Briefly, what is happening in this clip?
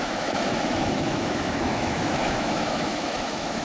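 Small Baltic Sea waves breaking and washing up a sandy shore.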